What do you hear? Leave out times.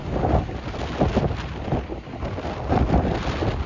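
Strong blizzard wind buffeting the microphone in irregular gusts, drowning out most other sound.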